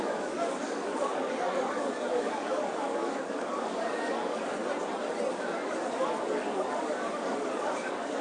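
A congregation praying and praising aloud all at once: many voices overlapping in a steady babble, with no single speaker standing out.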